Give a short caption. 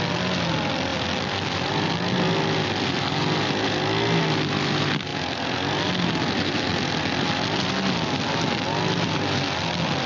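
Gas string trimmer running loud and close, its engine pitch rising and falling again and again as the throttle is worked while cutting through tall, overgrown grass.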